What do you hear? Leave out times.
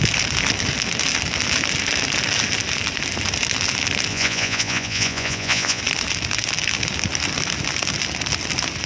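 A pile of dry straw burning, crackling and popping steadily in a dense run of small snaps.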